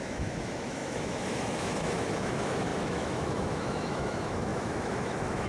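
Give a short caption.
Small sea waves breaking and washing up a sandy beach.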